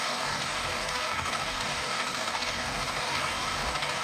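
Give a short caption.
Small wood lathe running steadily while a hand-held chisel cuts into the spinning wooden spindle, a constant motor hum with a scraping hiss of wood being shaved.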